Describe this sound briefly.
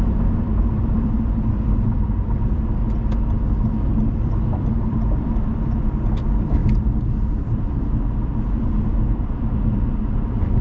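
A car driving on the road: a steady low rumble of engine and tyres.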